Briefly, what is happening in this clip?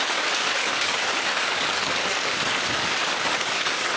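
Monsoon hailstorm: hail and heavy rain pelting down, a loud, steady, dense hiss that does not let up.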